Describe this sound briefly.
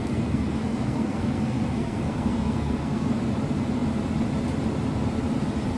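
Scania R tractor unit's diesel engine idling steadily, a low even drone heard from inside the stationary cab.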